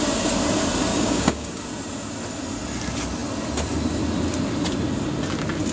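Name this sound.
blower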